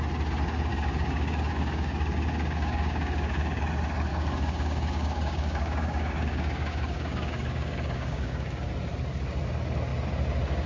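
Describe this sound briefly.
Powerscreen Warrior 600 tracked screening plant running steadily on its diesel engine, with a low hum, and gravel clattering off its conveyors onto stockpiles.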